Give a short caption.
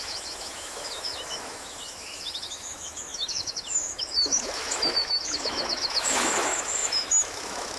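Small birds chirping and singing rapid high trills in two bouts over a steady outdoor background hiss and low hum.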